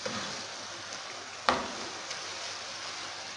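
Spinach sizzling softly in its own juices in a granite-coated pan while a wooden spoon stirs it. The spoon knocks sharply against the pan once about one and a half seconds in, with a couple of lighter taps around it.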